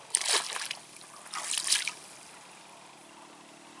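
Water splashing twice, about a second apart, each a short splash, as a caught tench is let go back into the lake.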